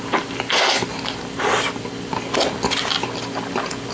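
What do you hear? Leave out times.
Close-up eating sounds: chewing and mouth clicks throughout.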